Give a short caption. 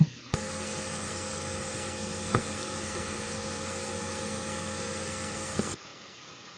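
Two sharp clicks close together, typical of a computer mouse click.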